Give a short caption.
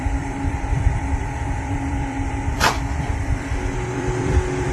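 Steady mechanical hum of a small desktop evaporative air cooler and its fan.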